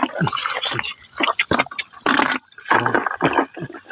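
Shallow water splashing and sloshing in short, irregular bursts.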